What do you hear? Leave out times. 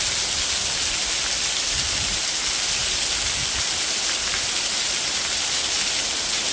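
Heavy rain falling at night, a steady even hiss of drops.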